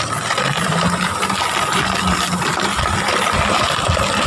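Bicycle rattling and clicking as it is ridden, over a faint steady hum.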